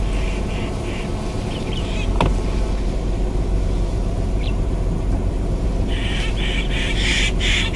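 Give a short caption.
Birds calling now and then over a steady low rumble.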